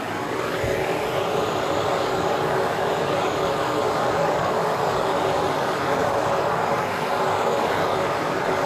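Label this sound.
gas torch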